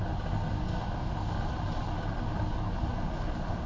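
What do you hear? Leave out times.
Steady ambient din of a crowded warehouse store: a constant low hum under a wash of indistinct shoppers' noise.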